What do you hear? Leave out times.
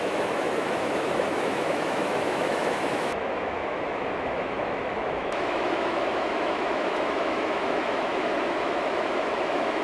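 Steady rushing noise of a mountain river flowing over stones, mixed with wind.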